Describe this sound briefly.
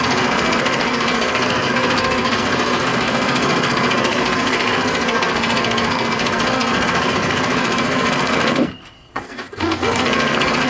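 Tiara sewing machine running at speed, stitching free-motion embroidery with a steady rapid needle chatter.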